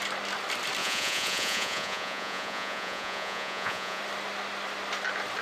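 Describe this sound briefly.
Sewing machine stitching a seam in several short runs with pauses between.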